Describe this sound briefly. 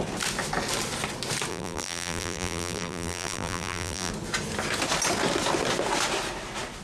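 Self-adhesive vinyl kitchen sheet being unrolled and handled.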